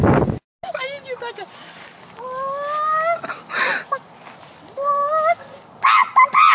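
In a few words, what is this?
seagull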